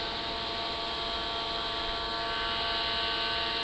Beigan Township, Taiwan - Small reservoirs
Small reservoirs, next to the Water purification plant, Sound of the waves
馬祖列島 (Lienchiang), 福建省 (Fujian), Mainland - Taiwan Border, 13 October 2014